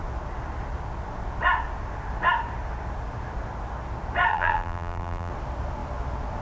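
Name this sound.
dog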